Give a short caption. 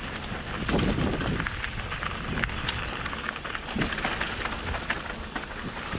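Mountain bike ridden fast down a rocky downhill trail: a steady rush of wind on the microphone under frequent clicks and knocks as the tyres and bike hit the rocks, with a few louder swells over bumps.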